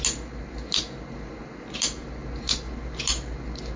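CMB Predator crossbar-lock folding knife being flicked open and shut by hand: five sharp clicks, roughly one every second or less, as the blade snaps into its open and closed positions.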